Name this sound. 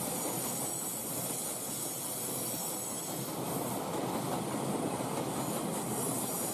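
freight train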